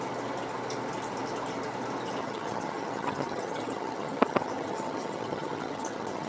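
Aquarium water trickling and dripping, a steady splashing hiss with small pops and two sharp drip-like clicks close together about four seconds in.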